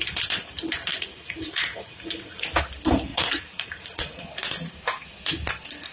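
Steel ladle stirring thick payasam in an aluminium pot, knocking and scraping against the pot in a string of irregular sharp clicks.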